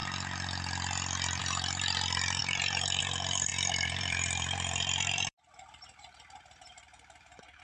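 Diesel tractor engine running steadily, with a low, even beat. About five seconds in, the loud engine sound cuts off suddenly, leaving a much fainter engine hum.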